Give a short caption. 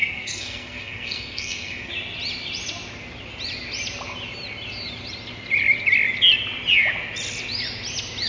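Songbirds chirping and trilling in quick bursts, busier at times and sparser between.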